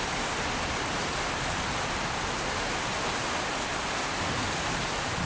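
Steady rush of thunderstorm rain and wind, with an irregular low buffeting of wind on the microphone; no thunderclap.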